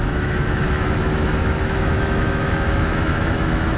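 TVS Apache RTR 160 4V's single-cylinder engine pulling at full throttle near top speed, its note held nearly steady as the bike climbs past 100 km/h. Heavy wind rush is on the mic.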